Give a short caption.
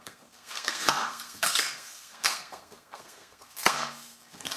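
Cardboard box being opened and handled: irregular knocks, clicks and rustles of flaps and card.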